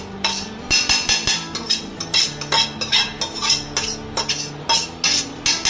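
Metal spoon scraping and knocking against a coated kadhai in quick, irregular clicks and scrapes as roasted grated coconut is emptied out of the pan.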